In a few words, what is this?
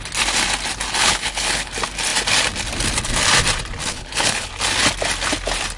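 plastic packaging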